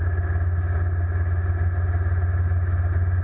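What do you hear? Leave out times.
Motorcycle cruising steadily on the open road, its engine running at an even speed under a heavy low rumble of wind buffeting the microphone.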